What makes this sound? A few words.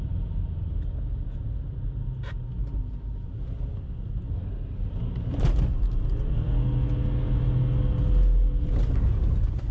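car engine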